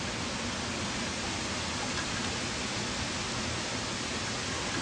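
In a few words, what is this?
rain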